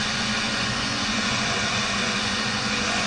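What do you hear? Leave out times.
Electric heat gun blowing steadily, its fan running with a low hum, as it melts wax on a smoke-fired clay pot.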